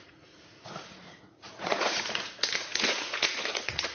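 A plastic sweets bag crinkling and crackling as it is picked up and handled, a dense run of crinkles lasting about two seconds in the second half.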